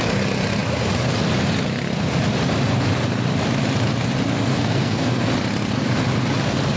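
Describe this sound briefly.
4x4 ATV engines droning and revving as they ford a shallow river, with water rushing and spraying around the wheels.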